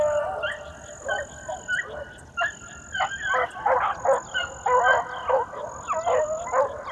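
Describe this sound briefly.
A pack of beagles running a rabbit.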